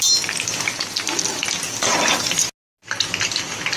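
Hot oil sizzling and crackling in a frying pan as fried semolina cutlets are lifted out with a metal strainer, with a short metallic clink just after the start. The sound drops out completely for a moment shortly before the end.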